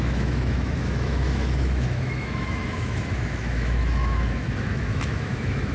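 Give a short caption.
Street noise: a steady low rumble of road traffic on the open microphone, with a few faint short high tones now and then.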